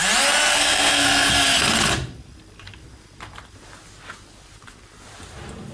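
Cordless drill-driver spinning up and driving a screw through a metal furniture bracket, its motor pitch rising at the start and dropping as it stops about two seconds in, with a few sharp clicks at the end. Then light knocks of the panel being handled.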